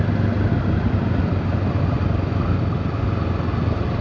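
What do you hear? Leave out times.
Honda CB500X motorcycle's parallel-twin engine running steadily at cruising speed, with wind rush over it.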